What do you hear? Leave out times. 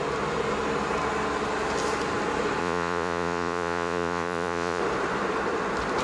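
Car engine and road noise heard from inside the cabin while driving slowly, a steady hum with a couple of light ticks.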